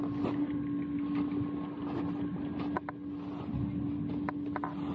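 Skis sliding over groomed snow with wind on the microphone, under a steady low hum, and a few light clicks in the second half.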